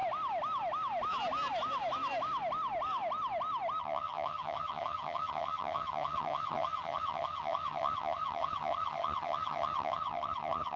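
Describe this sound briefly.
Fire-engine sirens.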